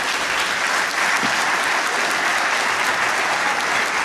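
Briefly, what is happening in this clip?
Theatre audience breaking into applause after the orchestra's last chord: a few first claps.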